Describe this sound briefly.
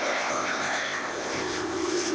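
Airbus A220-300 on final approach passing low overhead.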